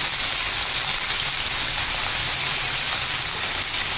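Chopped onion sizzling in hot oil in a non-stick frying pan: a steady hiss with faint crackles, just after the onion goes in.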